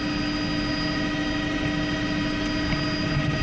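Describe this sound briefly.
Helicopter engine and rotor running steadily, heard from inside the cabin as it lifts off and climbs: a constant rushing drone with steady humming tones.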